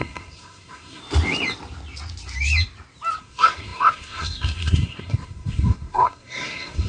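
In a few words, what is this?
turkey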